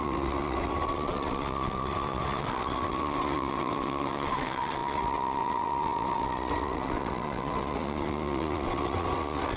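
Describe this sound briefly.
Go-kart engine heard from the driver's seat during a lap.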